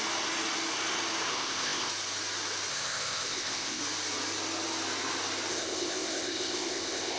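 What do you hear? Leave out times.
Hand-held hair dryer running steadily, blow-drying hair.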